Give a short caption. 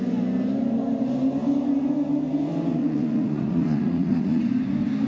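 A pack of autograss racing cars running hard together, their engines blending into one loud, steady drone whose pitch wavers as the drivers work the throttles.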